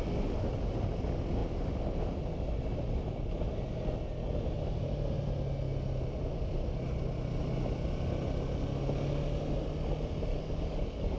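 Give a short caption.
Motorcycle ride heard from the rider's seat: the Yamaha R3's parallel-twin engine running at a steady cruise under heavy wind rush on the microphone.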